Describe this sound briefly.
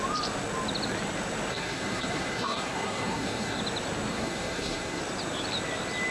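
Small birds chirping and trilling in short, scattered calls over a steady hiss.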